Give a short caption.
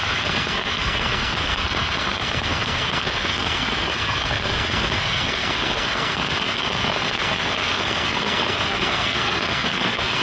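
Steady rain falling, an even hiss with no letup.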